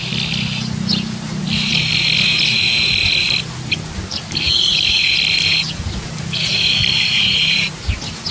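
Insects buzzing in four high, hissing bursts of one to two seconds each, over a faint low steady hum.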